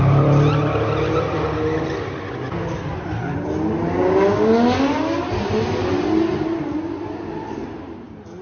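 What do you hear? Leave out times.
Drift cars sliding past at high revs, their engines rising and falling in pitch over screeching, skidding tyres.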